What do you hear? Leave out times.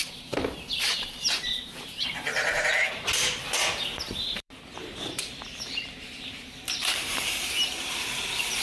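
Sheep bleating.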